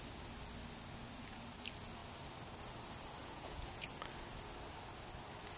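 Insects trilling in one steady, unbroken high-pitched tone, typical of late-summer crickets.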